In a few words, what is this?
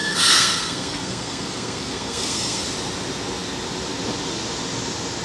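metro train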